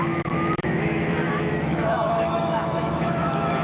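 A group of teenage voices singing and talking over one another, over the steady rumble of a moving bus. The sound drops out sharply twice, about half a second in.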